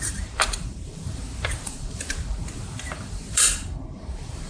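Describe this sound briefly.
Hand soldering on a circuit board: scattered small clicks and taps as the soldering iron and solder wire work the joints.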